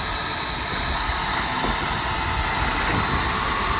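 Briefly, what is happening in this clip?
Small tank steam locomotive hauling passenger carriages slowly past, with a low rumble that grows louder as the carriages roll by.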